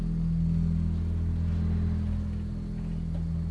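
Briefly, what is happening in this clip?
A low, dark drone of horror film score: several sustained low notes that overlap and shift slowly.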